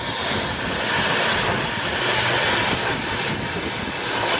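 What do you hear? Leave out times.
Steam locomotive shunting slowly.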